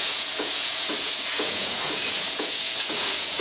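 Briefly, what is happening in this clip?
Lely Astronaut robotic milking machine running while a cow is milked: a steady, loud hiss of air through its vacuum and milk lines, with faint irregular ticks beneath it.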